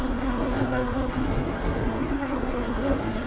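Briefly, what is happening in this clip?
Electric bike's hub motor whining under power.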